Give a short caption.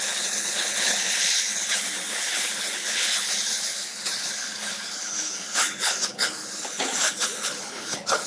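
Dental suction tip hissing steadily, with a faint high whistle, while the assistant holds it in the patient's mouth.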